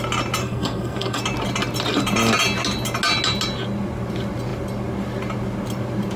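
Steel pipe cutter being worked on a steel exhaust pipe: scattered metallic clicks and scraping, with a dense burst of rattling about one and a half seconds in, ending in one sharp clink.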